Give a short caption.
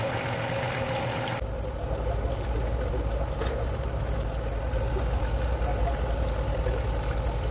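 Chuck roast searing in hot oil in a pot: a steady sizzle, with a few sharp clicks of metal tongs against the pot.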